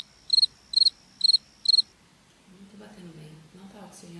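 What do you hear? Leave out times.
Cricket chirping.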